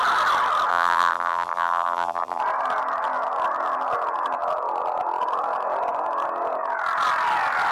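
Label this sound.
siren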